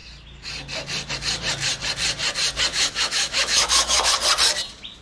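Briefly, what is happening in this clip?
Hand saw cutting through a green bamboo tube in quick, even back-and-forth strokes.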